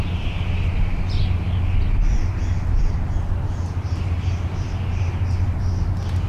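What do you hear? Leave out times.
Outdoor ambience: birds chirping.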